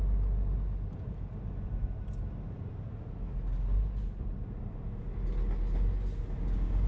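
Scania R-series truck running, heard from inside the cab as a steady low engine and road rumble.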